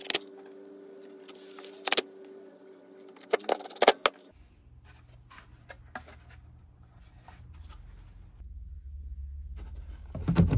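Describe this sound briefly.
Clicks, clinks and clatter of hard plastic and metal as a Kicker DSC650 coaxial car speaker is handled and seated in a plastic speaker pod, over a steady low hum.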